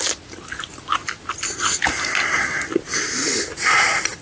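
A man chewing a bite of raw elk heart: faint chewing with short clicks and smacks, loudest between about two and four seconds in.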